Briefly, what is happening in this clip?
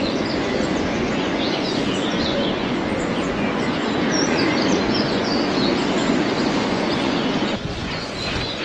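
Outdoor ambience: a steady background hiss with small birds chirping and twittering throughout.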